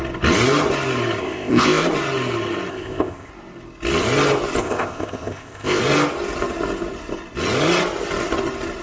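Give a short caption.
BMW G30 540i's 3.0-litre turbocharged inline-six through an Armytrix cat-back valved exhaust with a decat downpipe.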